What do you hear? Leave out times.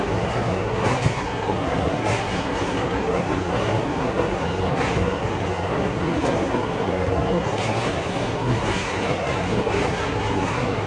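R160 subway train running through a tunnel, heard from inside the front car: a steady roar of wheels on rail with occasional sharp clicks over the track.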